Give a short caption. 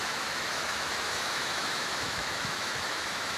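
Small sea waves washing up onto a sandy beach, a steady rush of surf.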